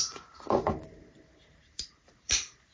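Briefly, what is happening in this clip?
Slipjoint pocket knife's walk and talk: the backspring snaps the blade through its half stop and into the open and closed positions.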